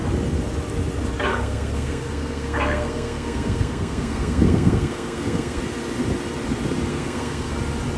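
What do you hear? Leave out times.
JCB telehandler's diesel engine running steadily, with a few short knocks over it.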